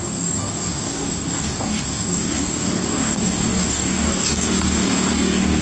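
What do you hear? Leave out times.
A motor vehicle passing.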